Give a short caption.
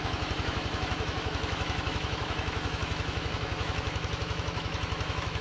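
Kubota two-wheel hand tractor's single-cylinder diesel engine chugging steadily at an even, fast beat as it pulls a plow and cage wheels through a flooded rice paddy.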